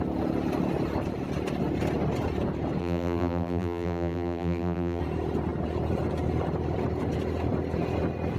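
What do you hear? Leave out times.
Motorcycle ride along a highway: wind buffeting the microphone and road noise.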